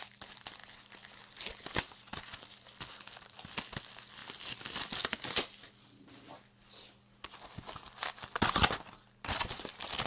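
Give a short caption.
Foil trading-card pack wrappers crinkling and crumpling in several loud bursts, mixed with short clicks of packs and cards being set down on a table.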